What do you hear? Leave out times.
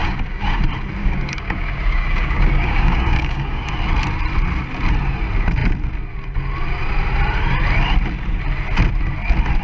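Onboard sound of a brushless 1/10-scale short course RC truck driving over gravel. The electric motor whines up and down with the throttle over constant tyre and gravel noise, with frequent knocks from bumps.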